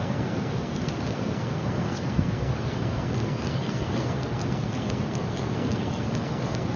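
Hand-peeling of a small vegetable: a run of light, irregular crackling ticks as the skin is pulled off with the fingers. A bird chirps faintly a few times.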